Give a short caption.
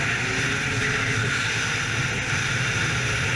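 Polaris 800 two-stroke snowmobile engine pulling hard across the ice.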